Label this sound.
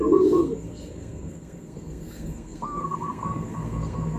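birds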